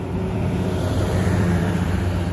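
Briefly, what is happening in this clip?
Diesel engine of a large coach bus driving past close by.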